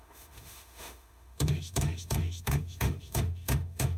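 A hammer knocking on a car battery's terminal clamp, a quick even series of sharp blows about three a second, starting about one and a half seconds in.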